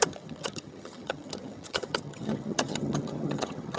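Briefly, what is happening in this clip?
Scattered small metallic clicks and taps of a socket tool and nut driver working the fuel pump's mounting screws.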